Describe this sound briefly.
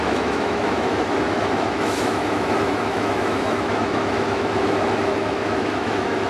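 Diesel locomotive engine running steadily as the locomotive creeps up to a passenger car for coupling.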